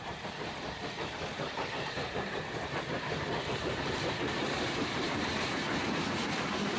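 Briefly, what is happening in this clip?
Double-headed steam train, LSWR T3 4-4-0 No. 563 leading SECR O1 0-6-0 No. 65, approaching and passing close. It grows steadily from faint to loud.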